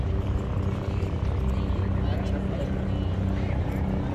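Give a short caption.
Outdoor chatter of many people talking at once.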